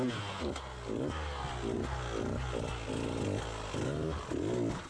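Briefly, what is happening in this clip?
KTM 150 XC-W single-cylinder two-stroke enduro engine under riding load, revving up and down repeatedly in short bursts of throttle.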